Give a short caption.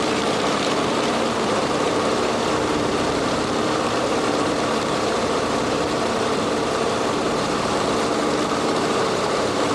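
Steady drone of the B-24 Liberator's four Pratt & Whitney R-1830 radial engines and propellers in cruise, heard from inside the fuselage.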